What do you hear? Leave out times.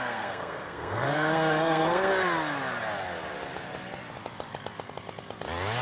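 Husqvarna 365 two-stroke chainsaw cutting branches and fallen trees, revving up into each cut and dropping back again and again.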